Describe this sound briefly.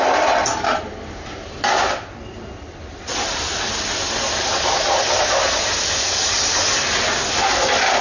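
Compressed-air spray gun spraying paint onto a steel motorcycle seat base.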